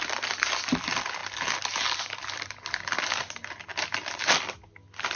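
Foil blind bag crinkling and crackling in a child's hands as she struggles to open it. The crackle breaks off briefly near the end and then starts again.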